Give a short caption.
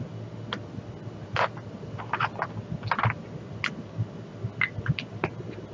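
Small plastic clicks and taps as a clear storage case of small diamond-painting bottles is handled, scattered and irregular.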